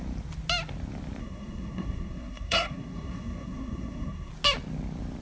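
A sleeping kitten purring softly while being stroked, with three brief high-pitched squeaks about two seconds apart.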